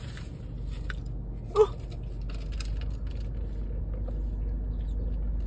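Low, steady vehicle rumble heard from inside a car, growing a little louder partway through, with one short sharp sound about one and a half seconds in and a few faint clicks near the end.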